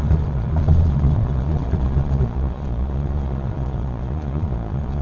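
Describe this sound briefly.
Porsche 928's V8 engine and tyres heard from inside the cabin while driving at a steady speed: a low engine drone over road rumble.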